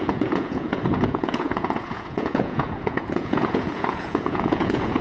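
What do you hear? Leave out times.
Fireworks going off all around in a dense, continuous barrage: overlapping bangs and crackling with no pause.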